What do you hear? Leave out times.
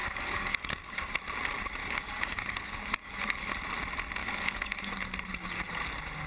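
Carcross buggy's engine running hard at racing speed on a dirt track, heard from onboard over tyre and gravel noise.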